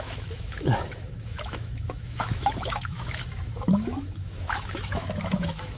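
Shallow water dribbling and splashing, with scattered small knocks and two louder gurgling splashes, about half a second in and about three and a half seconds in.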